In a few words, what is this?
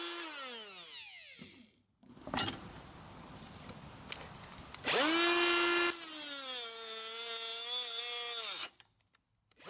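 die grinder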